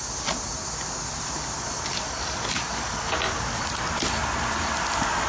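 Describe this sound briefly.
Cardboard shipping box being handled and its packing tape picked at and torn off, with scattered sharp clicks and rustles.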